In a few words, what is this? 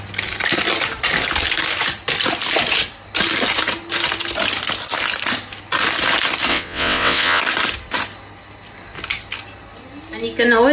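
aluminium foil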